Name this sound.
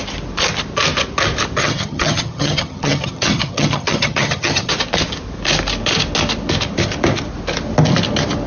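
slime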